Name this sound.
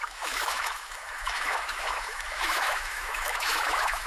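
waves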